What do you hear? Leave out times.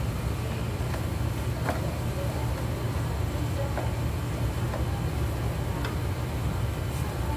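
Wooden spatula stirring and scraping chicken in a nonstick frying pan, with scattered light knocks against the pan, over a steady low hum.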